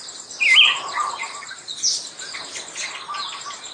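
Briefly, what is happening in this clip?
Birds chirping and calling.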